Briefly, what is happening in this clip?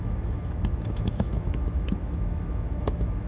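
Typing on a computer keyboard: a run of quick, irregular key clicks over a steady low hum.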